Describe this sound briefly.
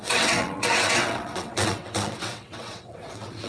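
Plates and a round loaf of bread handled and set down on a kitchen counter: a few short knocks and rustles.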